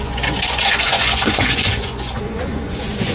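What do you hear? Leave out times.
Reverse vending machine taking plastic deposit bottles.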